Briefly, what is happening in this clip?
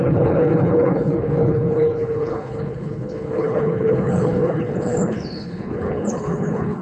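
Airbus A320-232 passing overhead, a steady whistle sliding slowly down in pitch over the fading rumble of its jet engines: the FOPP whistle, air blowing across the fuel over-pressure protector vent cavities under the wings.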